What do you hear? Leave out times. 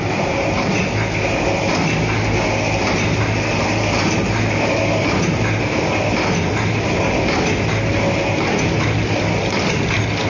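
Paper-cup blank punching machine running.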